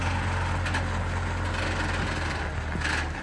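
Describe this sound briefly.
Engine of the vehicle hauling a cabin cruiser on a hydraulic boat trailer, running steadily at low speed, with scattered knocks and rattles from the rig.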